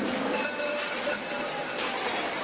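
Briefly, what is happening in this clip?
A long string of empty tin cans dragged along an asphalt street, clattering and scraping continuously.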